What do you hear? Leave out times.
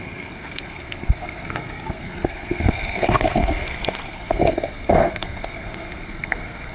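Underwater ambience heard through a GoPro's waterproof housing.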